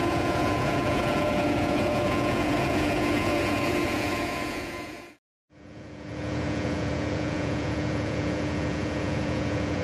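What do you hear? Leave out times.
Transnet electric freight locomotives running past at close range: wheel-on-rail noise with several steady humming tones.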